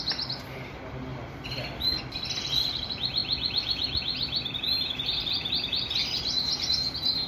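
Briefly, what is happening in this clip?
Agate canary singing in runs of rapid, evenly repeated trills.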